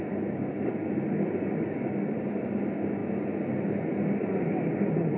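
CB radio receiving AM on channel 6 (27.025 MHz), its speaker giving out steady band noise and static with a faint low hum under it.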